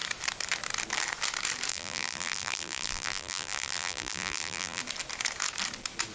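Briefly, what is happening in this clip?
A plastic Rubik's Cube having its layers twisted in quick succession.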